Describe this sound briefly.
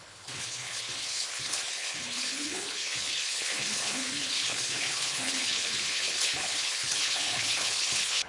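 Wheat-flour biscuit dough deep-frying in hot oil: a steady sizzle with small crackles.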